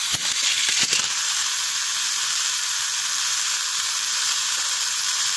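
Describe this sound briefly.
Battery-powered Plarail toy trains running on plastic track: a steady high whir of small electric motors and gearing, with a light rattle of wheels on the track.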